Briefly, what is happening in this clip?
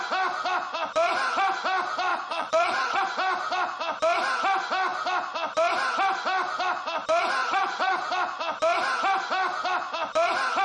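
A man's deep, hearty laugh, going on and on in rapid repeated bursts as a loop.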